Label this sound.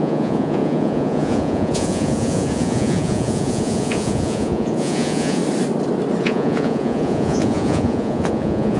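boat engine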